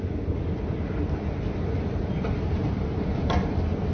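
Steady low rumble of background noise in a large station hall, with a single brief click about three and a half seconds in.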